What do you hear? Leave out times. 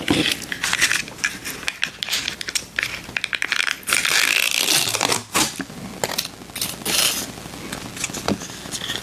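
Sealed lids being peeled off small plastic dipping-sauce cups, in bursts of crinkling and tearing with small clicks and taps as the cups are handled.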